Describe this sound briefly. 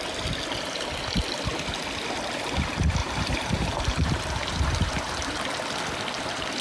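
Small shallow creek trickling and babbling over rocks, a steady rush of running water.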